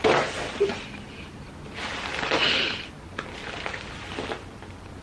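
A woman's sharp hand clap near the start, then soft breaths and sniffs as she holds her hand over her face, overcome with emotion.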